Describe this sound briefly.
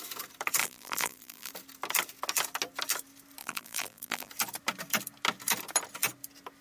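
Carpentry work on OSB wall boards.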